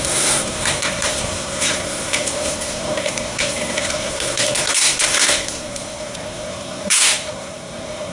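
Plastic Lego Technic parts of a brick-built gun clicking and rattling as its mechanism is worked by hand, with a quick cluster of clicks about four and a half seconds in and one brief, louder rushing snap about six and a half seconds in. A faint steady hum runs underneath.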